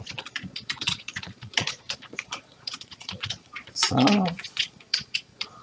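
Computer keyboard typing: a quick, uneven run of key clicks. A short spoken "oh" breaks in about four seconds in.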